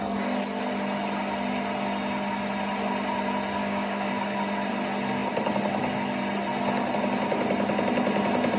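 Metal lathe's motor and drive running with a steady hum. A rapid fluttering rhythm joins about halfway through.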